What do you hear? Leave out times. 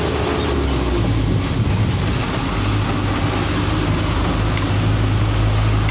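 Light truck's diesel engine and road noise heard from inside the cab while driving.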